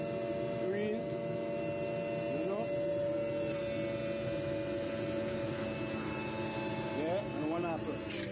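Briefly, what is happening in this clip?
Electric centrifugal juicer running with a steady motor whine.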